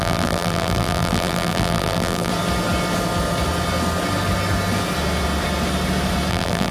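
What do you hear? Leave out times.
Mollart deep-hole drilling machine running under load: a steady mechanical hum from its pump motor and drilling spindles, made of several steady tones.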